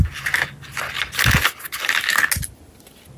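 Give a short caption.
Small plastic slime charms and sequins being handled and scattered onto slime, giving two bursts of crinkling, crackling noise with a few soft thumps.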